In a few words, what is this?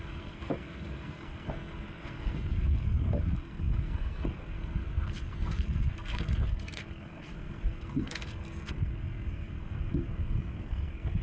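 boat ambience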